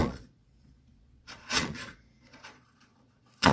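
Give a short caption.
Carving gouge paring wood by hand: about seven separate short scraping cuts as the blade shears shavings off.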